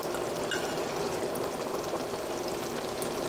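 Semolina, ghee and water mixture just come to the boil in a stainless steel pan, simmering faintly and steadily with a few tiny ticks.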